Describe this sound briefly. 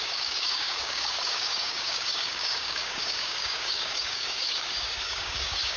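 Small waterfall and stream water running in a steady rush and trickle, with short high chirps coming and going over it.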